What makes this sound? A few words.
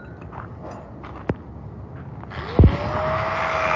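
angle grinder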